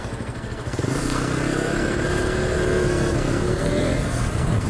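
Motorcycle engine ticking over, then pulling away about a second in, its pitch rising as it accelerates and easing off a little past three seconds.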